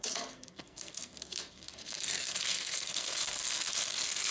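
Clear plastic packaging crinkling and crackling as it is handled and pulled open, with a few sharp snaps in the first second and a half, then steady crinkling from about two seconds in.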